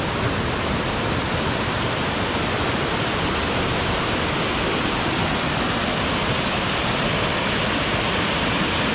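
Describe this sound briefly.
Waterfall: the steady rush of falling water, an even noise with no breaks.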